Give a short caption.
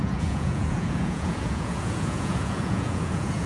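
Steady, loud low rumbling noise with no distinct events, the kind made by a vehicle or ride in motion.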